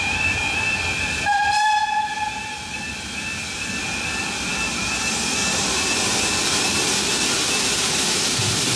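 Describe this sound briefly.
Steam whistle of BR Standard Class 4 tank locomotive 80078.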